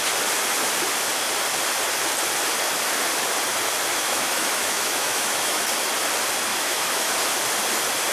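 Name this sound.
rooster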